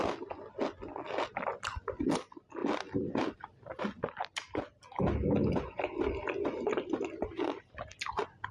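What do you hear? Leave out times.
Close-miked eating of water-filled pani puri: crisp puri shells crunching and wet, squishy chewing in irregular bursts of quick crackles, with a few short dull low thumps.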